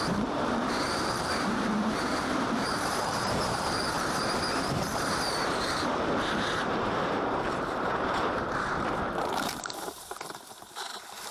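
Onboard-camera sound of an AXN foam FPV plane in flight: steady wind rush with the wavering high whine of its electric motor and propeller. About nine and a half seconds in it turns uneven and quieter as the plane comes down into the wheat, and it cuts off suddenly a couple of seconds later.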